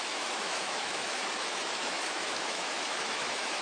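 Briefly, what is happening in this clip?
Heavy rain falling and a storm-swollen drainage ditch of muddy floodwater rushing past, together making a steady, unbroken noise.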